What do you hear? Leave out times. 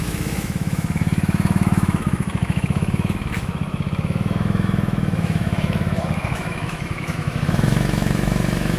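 Small mopeds and step-through motorcycles riding past one after another, their small engines running steadily.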